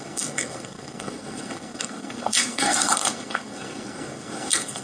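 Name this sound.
ice chewing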